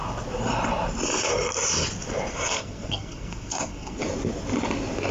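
A person chewing a mouthful of oven fries close to the microphone: soft, irregular bites and mouth clicks, louder about one to two seconds in.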